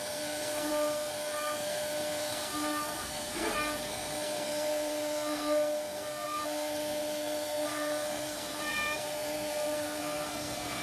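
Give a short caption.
CNC router spindle running with a steady whine while its bit carves a wooden bed panel, over the hiss of the bit cutting wood.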